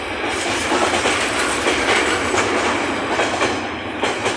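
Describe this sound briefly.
Freight train's container-laden flat wagons rolling past at close range: a steady rumbling clatter of wheels on the rails, broken by many sharp clicks as the wheels pass over rail joints.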